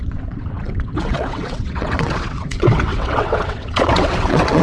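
Hooked bluefish thrashing and splashing at the surface beside a kayak, in irregular bursts of splashing that start about a second in.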